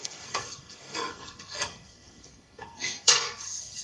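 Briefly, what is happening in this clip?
Metal grill parts being handled during assembly: a run of clinks and knocks.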